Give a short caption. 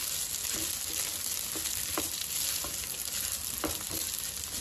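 Cooked rice and prawns sizzling in an oiled nonstick pan as they are stirred and turned with a silicone spatula.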